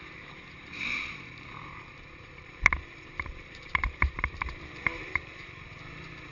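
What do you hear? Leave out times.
Honda CRM250 two-stroke dirt bike engine revving up and down while being ridden along a rough woodland trail, pitch rising and falling constantly with throttle. Frequent sharp knocks and rattles from the bike hitting bumps run throughout.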